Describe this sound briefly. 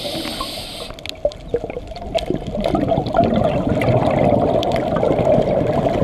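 Scuba breathing heard through a camera's underwater housing.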